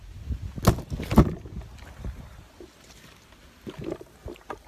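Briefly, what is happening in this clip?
A person chewing crunchy marian plums close to the microphone.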